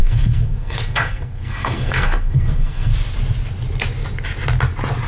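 Pages of a paperback graphic novel being turned by hand: a run of short paper flicks and rustles as the pages are leafed through.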